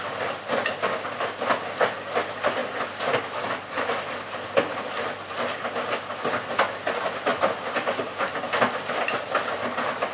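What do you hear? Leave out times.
Bosch Serie 6 WAQ283S1GB front-loading washing machine turning its drum, with the laundry tumbling in a dense run of soft knocks and swishes over a steady motor hum.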